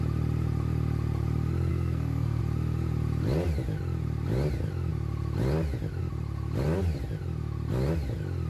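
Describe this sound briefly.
2015 Yamaha Tracer's three-cylinder engine running through a Black Widow aftermarket exhaust: idling steadily.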